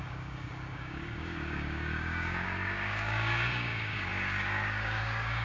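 An engine running steadily, its pitch drifting slightly up and down.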